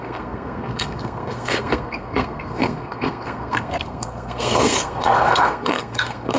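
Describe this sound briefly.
People eating Korean home-cooked side dishes: chewing and crunching, with many short sharp clicks.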